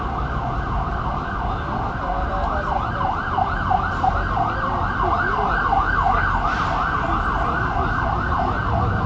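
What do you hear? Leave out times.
Emergency vehicle siren in a fast yelp.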